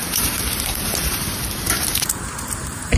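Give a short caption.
Shrimp sizzling on a grill grate over an open fire, with the fire crackling and small clicks from metal tongs.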